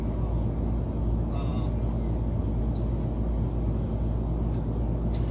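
A steady low machine hum runs throughout, with a few faint sharp clicks late on.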